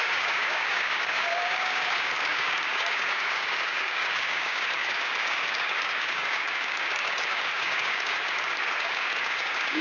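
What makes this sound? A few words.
applause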